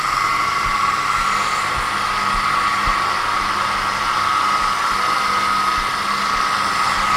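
Abrasive belt linisher running steadily: a constant motor hum under a steady high whine, starting abruptly just after the beginning.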